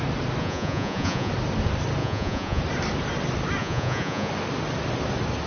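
Juvenile grey butcherbirds giving a few faint, short calls over a steady hiss and a thin, steady high whine.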